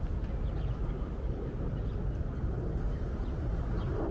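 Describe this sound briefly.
Lakeside outdoor ambience: a steady low rumble with faint, scattered calls of ducks on the water.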